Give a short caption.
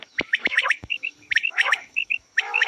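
Quail calling: loud, gritty call notes repeated over and over in quick runs of two to four, with short gaps between runs.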